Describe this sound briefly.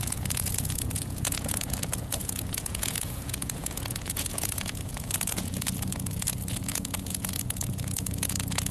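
Wood campfire burning, with frequent irregular sharp crackles and pops over a low steady rumble.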